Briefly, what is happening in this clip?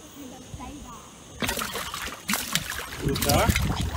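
Water splashing and sloshing around a crocodile feeding on a shark in its jaws.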